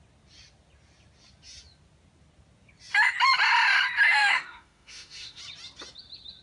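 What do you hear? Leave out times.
Red junglefowl (wild chicken) rooster crowing.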